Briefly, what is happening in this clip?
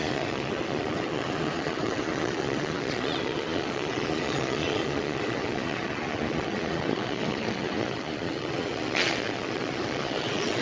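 Steady road and engine noise of a vehicle driving through town traffic, with a few short sharp pops or knocks scattered through it.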